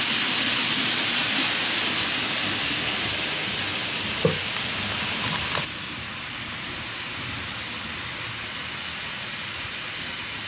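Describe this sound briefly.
N-gauge models of a Kintetsu 50000 series Shimakaze and a JR 201 series running on track, a steady hissing whir of motors and wheels on rails that swells and fades as they pass.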